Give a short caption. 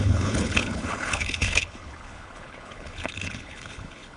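Scuba regulator exhaust.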